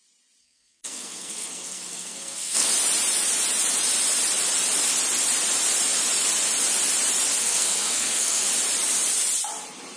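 Aluminium pressure cooker whistling: steam hisses out from under the weight valve, starting softly about a second in, turning much louder a couple of seconds later and holding steady, then dying down near the end. The release means the cooker has come up to pressure, one of the six whistles counted for cooking the millet.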